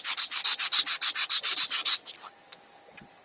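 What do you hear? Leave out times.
Sandpaper rubbed quickly back and forth over a piece of Teflon, roughening its surface to make it superhydrophobic. The scratching comes in three bouts of rapid strokes.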